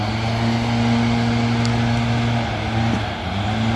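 ER2 electric train approaching: a steady low mechanical hum with a pitched tone, which wavers and glides upward in pitch near the end.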